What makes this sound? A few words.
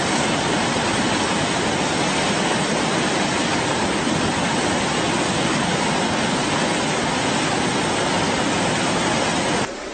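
noise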